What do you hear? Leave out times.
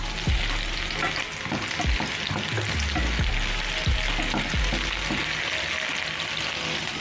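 Sliced red onion and garlic sizzling in oil in a nonstick frying pan, stirred with a wooden spoon that scrapes and knocks against the pan now and then.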